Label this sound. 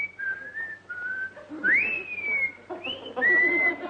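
human whistling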